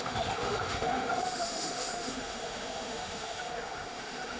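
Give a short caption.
Scuba regulator breathing heard underwater.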